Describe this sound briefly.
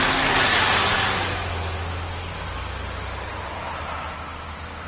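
A New Flyer D40LF transit bus with a Cummins ISL9 diesel engine pulling away from a stop and accelerating past.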